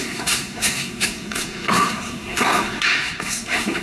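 Chef's knife chopping onion finely on a plastic cutting board: a series of irregular knocks of the blade against the board, roughly two a second.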